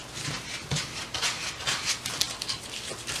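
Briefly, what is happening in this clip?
Flat paintbrush loaded with acrylic paint stroked back and forth across a canvas board textured with modeling paste.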